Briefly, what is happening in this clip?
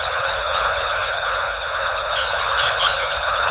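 Dense night chorus of many frogs calling together: a steady din of rapid overlapping pulses, with a thin, steady, high-pitched tone running above it.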